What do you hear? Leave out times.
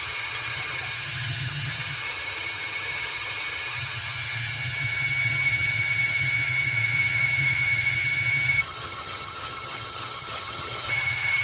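CNC-converted PM-30 benchtop milling machine cutting slots in an aluminium bracket with a small end mill: the spindle gives a steady high whine that steps up in pitch a few times.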